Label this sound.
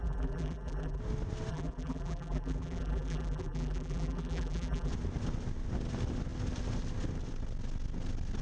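car engine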